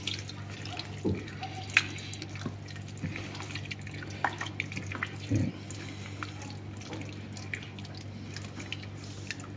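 Silicone spatula stirring soft cooked beans in an enamel pot: faint wet squelching with scattered light clicks and taps. A steady low hum runs underneath.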